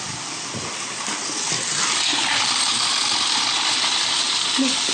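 Dogs scuffling and rustling as they play with a toy tarantula: a rough, hissy rustle that grows louder about two seconds in, with small scattered clicks and a brief low pitched sound near the end.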